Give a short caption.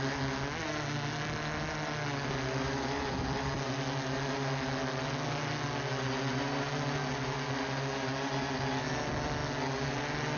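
DJI S800 hexacopter's brushless motors and 15-inch propellers.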